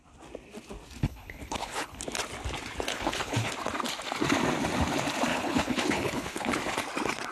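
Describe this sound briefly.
Two large dogs play-fighting in a shallow muddy pond.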